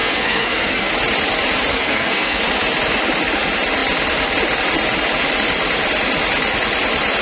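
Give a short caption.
Homemade band sawmill running steadily, a constant mechanical drone from its motor and blade.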